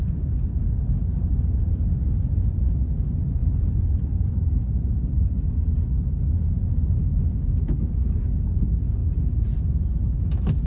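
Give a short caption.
Inside the cabin of a Smart Fortwo 451 CDi on the move: its small three-cylinder diesel engine and tyres on a snow-covered road make a steady low rumble. A few brief, sharper sounds break in now and then.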